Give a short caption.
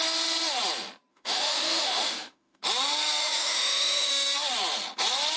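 Arzum Speedmix AR1013 hand blender's newly replaced motor run in five short bursts, each whining up to speed and winding down when the button is released. The repaired blender is working again.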